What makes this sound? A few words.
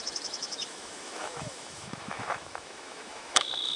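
animal call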